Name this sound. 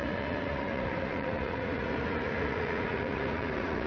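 siren-like wail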